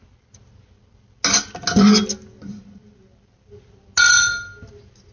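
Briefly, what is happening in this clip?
Metal spoon and glass vanilla bottle clinking against the stainless steel pot and counter.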